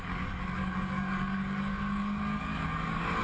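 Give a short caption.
Ferrari 430 GT3's V8 engine under hard acceleration, heard from inside the cockpit: its pitch climbs steadily through each gear and falls suddenly at several upshifts, over a rumble of road and wind noise.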